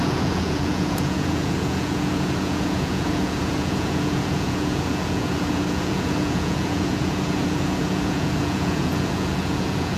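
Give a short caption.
Steady machinery hum with a few low, constant tones over an even rumble, unchanging throughout.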